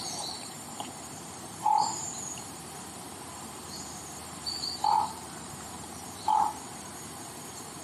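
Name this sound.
animal call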